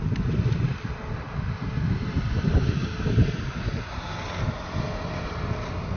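Wind buffeting the microphone in uneven gusts, over the sound of road traffic; a small truck passes about three and a half seconds in.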